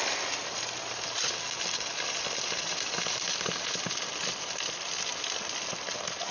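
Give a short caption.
Kindling fire of pine feather sticks and birch bark catching in a woodstove, crackling with scattered sharp pops.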